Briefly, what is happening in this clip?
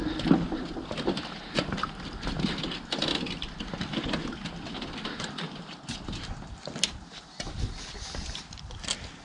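Footsteps walking along a wooden dock, shoes knocking on the plank boards in an irregular, hollow clip-clop.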